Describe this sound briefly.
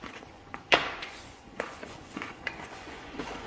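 Scattered light clicks and taps of coloured pencils and a sheet of paper being handled on a table.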